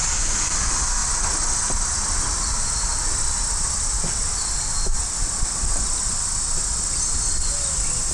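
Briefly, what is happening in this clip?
Insects chirring in a steady, high-pitched drone.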